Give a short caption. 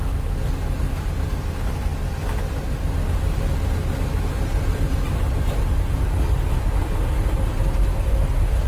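Steady low rumble of a moving train heard from inside a diesel locomotive cab.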